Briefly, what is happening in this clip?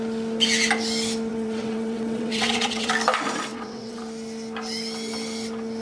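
Small wheeled strawberry-picking robot's electric motors whirring in about ten short bursts as it drives and works its gripper arms, over a steady electrical hum.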